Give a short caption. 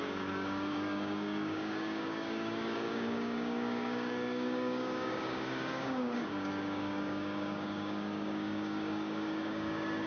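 Toyota AE111 Trueno's 4A-GE 20-valve four-cylinder engine, heard from inside the cabin, accelerating hard on track.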